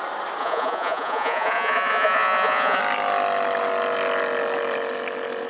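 A radio-controlled scale Spitfire model's propeller engine flies past. From about a second in its pitched drone grows loud and then slides down in pitch as the plane goes by. Before it comes there is only a steady rushing noise.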